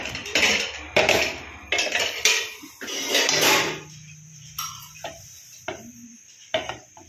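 Metal cookware clattering: a run of irregular knocks, clanks and short scrapes, thickest in the first half and sparser towards the end.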